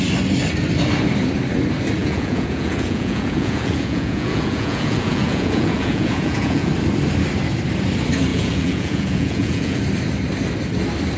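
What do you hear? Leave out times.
Freight cars (tank cars, boxcars and a centerbeam flatcar loaded with lumber) rolling past at close range: a steady rumble of steel wheels on rail, with occasional sharp clicks.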